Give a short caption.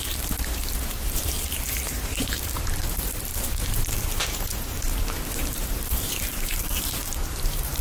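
Hands slick with massage oil rubbing and squishing, making a steady stream of small, irregular wet crackles and clicks.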